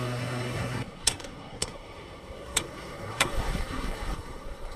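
Case IH 7240 tractor's diesel engine running steadily, heard from inside the cab, its hum dropping away about a second in. Then four sharp clicks and knocks as the cab door is unlatched and pushed open, followed by wind rumbling on the microphone.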